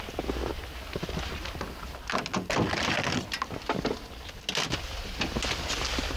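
A van's sliding side door being unlatched and slid open, with a few sharp clunks, the loudest near the middle, over a steady low rumble.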